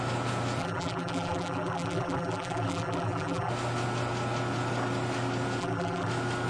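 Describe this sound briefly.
Steady hum of workshop machinery.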